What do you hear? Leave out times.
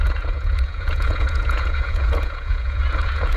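Dogsled racing cart rolling over a grass trail behind a six-dog team, with a constant heavy low rumble and rattle as heard from a camera mounted on the cart.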